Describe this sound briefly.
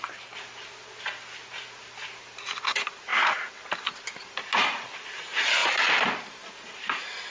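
Handling noises at a kitchen counter: short knocks, clicks, scrapes and rustles at irregular intervals, as the camera is moved and set down and things on the counter are handled.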